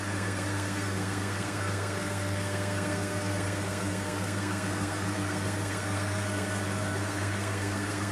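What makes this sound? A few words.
washing machine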